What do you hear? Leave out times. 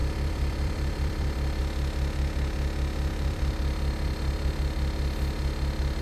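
Optare Solo SR single-deck bus's diesel engine idling steadily, heard from inside the bus.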